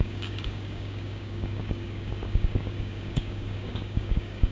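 Scattered faint taps and clicks of hands handling cable and fittings along the floor, over a steady low hum.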